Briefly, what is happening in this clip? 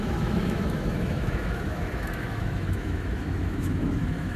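2009 Lexus IS250's 2.5-litre V6 idling steadily.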